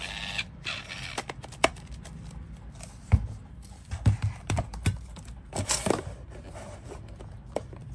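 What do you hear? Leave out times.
Hands handling a white plastic Air Wick Freshmatic dispenser and its aerosol refill can.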